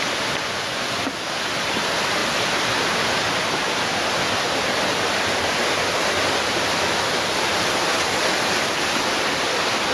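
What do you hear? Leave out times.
Steady, loud rushing of whitewater in a rocky forest stream running over rapids.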